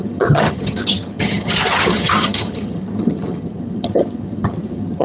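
A person handling things: scattered light clicks and knocks, with a stretch of rustling from about one and a half to two and a half seconds in.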